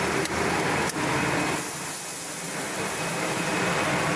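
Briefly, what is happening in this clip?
Machinery of a commercial popcorn production line running: a steady mechanical din with a low hum. The sound changes abruptly several times.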